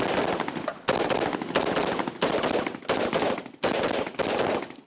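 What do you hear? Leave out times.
5.56 mm rifle firing a rapid string of about sixteen shots, many in quick pairs, each with a short echo.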